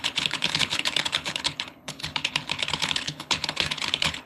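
Fast, frantic typing on a computer keyboard, about ten keystrokes a second, with a short break about two seconds in; it stops just before the end.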